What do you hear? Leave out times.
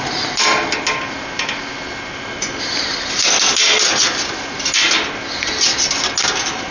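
Handling noise from a steel tape measure and a wire bird cage: irregular clattering and rattling in several bunches, ending in a few single sharp clicks.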